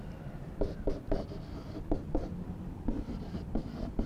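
Stylus writing by hand on a tablet surface: a string of about seven sharp, unevenly spaced taps and strokes as a word is written.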